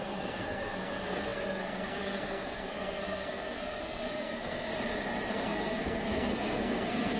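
Electric freight locomotive approaching and running past at speed, a steady rumble with a humming tone that grows louder as it draws alongside, with the container wagons starting to roll by near the end.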